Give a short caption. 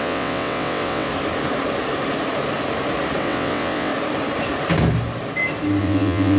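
A steady hiss.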